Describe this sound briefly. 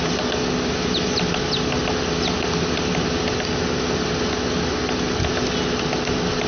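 Woodpecker tapping and picking at tree bark, a quick irregular run of light taps.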